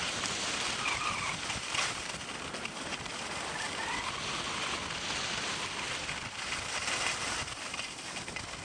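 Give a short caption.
Wind buffeting the camera microphone and skis hissing on packed snow during a downhill run.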